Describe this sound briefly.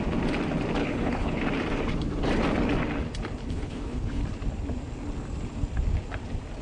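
Mountain bike ridden over dirt singletrack: tyre noise and wind buffeting the camera microphone, with frequent rattles and knocks from the bike over roots and bumps.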